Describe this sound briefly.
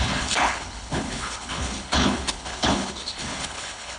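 Kitchen knife slicing red onions on a plastic cutting board.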